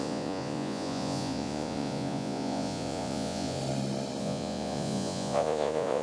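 Propeller aircraft engine running steadily with an even hum. Near the end a brief, louder warbling sound cuts in for about a second.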